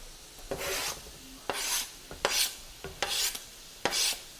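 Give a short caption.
A knife blade scraping diced onion off a cutting board into a skillet, in about seven short rasping strokes.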